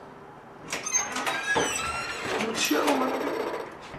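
An apartment door being opened, its hinge squealing in long sliding pitches, with several sharp clicks from the lock and handle.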